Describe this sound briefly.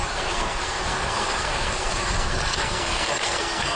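Electric motors and propellers of a remote-controlled model boat (a 3D-printed rubber duck) running in the water: a steady whine that wavers, dips and shifts in pitch as the throttle changes, over a low rumble of wind on the microphone.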